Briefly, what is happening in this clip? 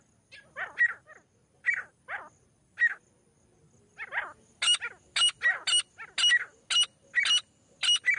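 Grey francolins calling.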